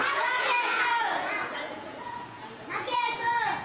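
Several children's voices speaking and calling out loudly, with a lull in the middle and a fresh burst of voices about three seconds in.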